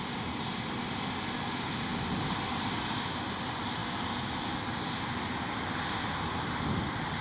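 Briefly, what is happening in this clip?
Combine harvester running steadily at work, its engine and threshing machinery making an even, unbroken hiss.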